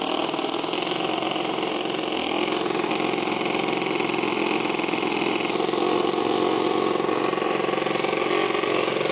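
Toyan FS-L200AC two-cylinder, four-stroke SOHC nitro glow model engine running steadily on its first run, just after catching on its electric starter. It gets a little louder about six seconds in.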